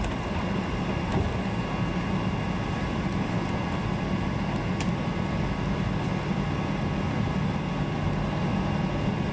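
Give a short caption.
Steady cabin noise of a Boeing 737 rolling on the ground just after landing: the even rumble of the engines and airframe, with a low hum underneath.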